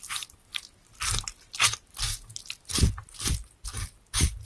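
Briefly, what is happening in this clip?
A knife cutting up a sea bass for sashimi: a run of irregular crisp crunches and knocks as the blade goes through the fish and strikes the board.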